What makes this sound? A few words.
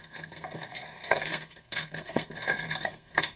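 wooden sticks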